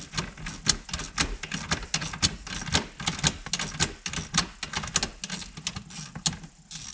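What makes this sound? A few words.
ratchet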